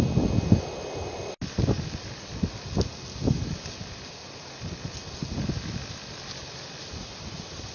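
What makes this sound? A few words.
wind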